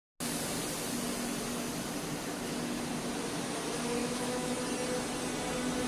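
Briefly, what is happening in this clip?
Madrid Metro Serie 5000 train in an underground station.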